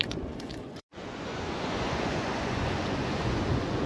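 Steady rush of sea surf and wind, after the sound cuts out briefly about a second in.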